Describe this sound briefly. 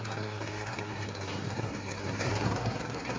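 Diesel tractor engines running under load while pulling trolleys loaded with earth through soft mud.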